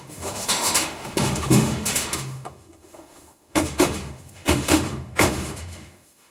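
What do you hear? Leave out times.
Scraping and rumbling as a washing machine's metal cabinet is shifted and handled.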